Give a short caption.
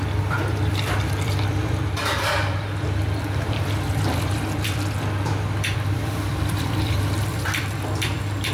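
Water running from a hose into stone dizi pots, filling them one after another for abgoosht, over a steady low hum. A few short clatters come through.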